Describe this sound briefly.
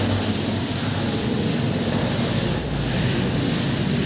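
Chalkboard duster wiped across a blackboard, erasing chalk writing.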